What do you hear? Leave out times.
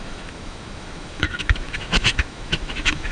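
Fingers handling and rubbing a GoPro camera's housing right at its microphone: a string of sharp clicks and knocks.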